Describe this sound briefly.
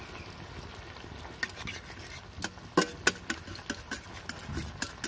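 Chicken curry simmering in an aluminium kadai, a steady bubbling hiss.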